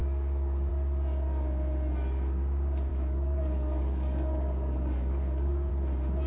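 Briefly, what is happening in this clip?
Skid-steer loader's engine running steadily at working throttle, with a hydraulic whine that shifts in pitch as the grapple and lift arms are worked.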